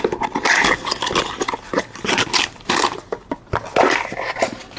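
Plastic wrap and card-box packaging crinkling and rustling in a quick, irregular string of crackles as a trading-card box is handled and opened.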